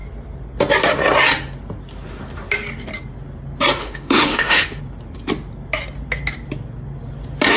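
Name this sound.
glass jar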